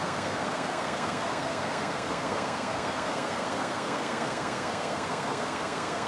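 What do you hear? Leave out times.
Steady, even rush of water pouring over a large waterfall.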